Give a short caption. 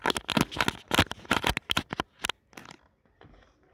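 Handling noise from the recording phone rubbing and knocking against fabric.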